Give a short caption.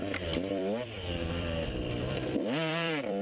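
KTM 150 XC two-stroke dirt bike engine revving up and falling back again and again as the throttle is opened and rolled off, its pitch rising and dropping in quick sweeps.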